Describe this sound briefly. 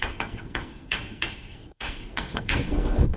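Chalk writing on a chalkboard: a quick, irregular series of sharp taps and short scratches as words are written.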